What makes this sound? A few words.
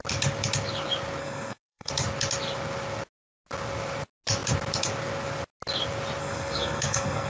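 computer mouse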